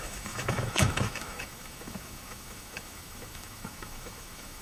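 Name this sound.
car interior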